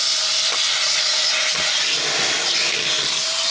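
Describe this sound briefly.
Vacuum cleaner running with a red floor nozzle, sucking up a pile of foil confetti, glitter and plastic beads from a hardwood floor. A steady motor whine sits under a hiss of suction, and debris crackles and rattles as it is pulled into the nozzle; the whine wavers briefly a few times as the nozzle is loaded.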